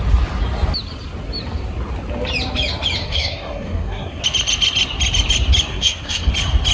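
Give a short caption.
Small birds chirping.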